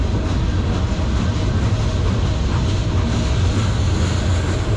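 Freight train boxcars rolling past close by: a steady, loud rumble of steel wheels on the rails.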